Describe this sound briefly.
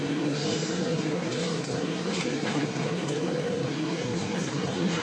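Steady room hum and hiss with a constant low tone, and a few faint taps scattered through it.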